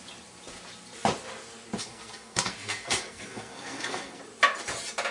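Kitchen drawers and cupboard doors being opened and shut, with utensils clattering inside: a string of sharp knocks and rattles, the loudest near the end.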